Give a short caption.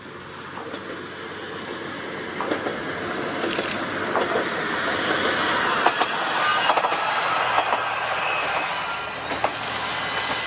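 Yellow Isumi Railway single-car diesel railcar approaching and passing close by.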